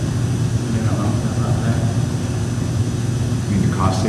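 Steady low hum of a large hall, with faint murmured voices about a second in.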